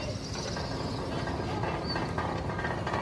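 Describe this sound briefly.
Steady rumble and rattle of a ferry's engines and machinery while the ship berths.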